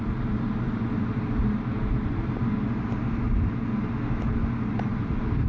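Steady low hum and rumble of an indoor firing range's room noise, typical of its ventilation fans, with a few faint ticks.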